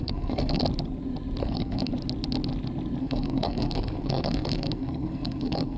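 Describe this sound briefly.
Road bicycle rolling on asphalt: a steady hum of tyre and road noise, broken by frequent small clicks and rattles as the bike goes over the road surface.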